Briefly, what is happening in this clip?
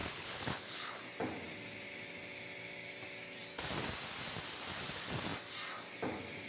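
CNC plasma cutter's 60 A air-plasma arc cutting 1.6 mm aluminium sheet: a loud, steady hiss.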